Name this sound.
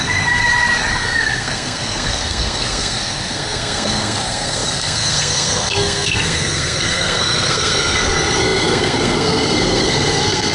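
rooster, pouring liquid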